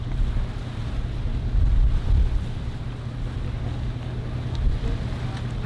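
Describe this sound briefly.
Wind buffeting the microphone in gusts, with a boat's outboard motor idling steadily underneath as the center-console boat is eased toward its trailer.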